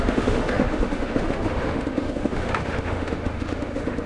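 KTM EXC 250 TPI's single-cylinder, fuel-injected two-stroke engine running steadily under throttle as the dirt bike rides up a muddy trail, with a few sharp clicks over the engine.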